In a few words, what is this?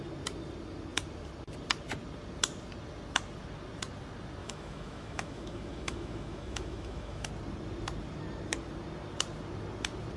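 meatball slapping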